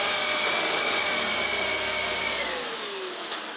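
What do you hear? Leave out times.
Dyson DC11 cylinder vacuum cleaner running with a steady high whine.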